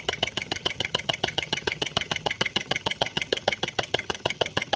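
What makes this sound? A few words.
model engine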